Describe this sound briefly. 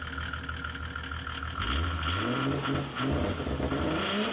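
Turbocharged Mercedes OM606 straight-six diesel in a W124 drift car idling steadily.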